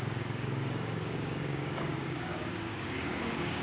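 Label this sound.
motorcycle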